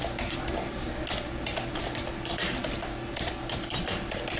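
Typing on a computer keyboard: a run of faint, irregular keystrokes, with one louder key press about two and a half seconds in, over a faint steady hum.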